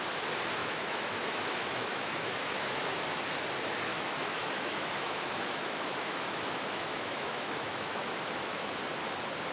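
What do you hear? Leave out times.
Hudson Brook's water rushing through a narrow marble gorge.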